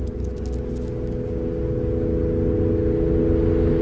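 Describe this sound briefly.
Garage door opener running with a steady motor hum that grows louder.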